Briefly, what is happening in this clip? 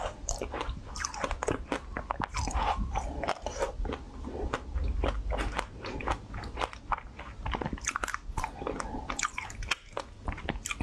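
Close-miked biting and chewing of frozen ice cream bars.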